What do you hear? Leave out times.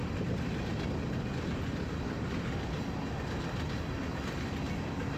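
Loaded covered hopper cars of a freight train rolling past, a steady rumble with the clickety-clack of steel wheels over rail joints.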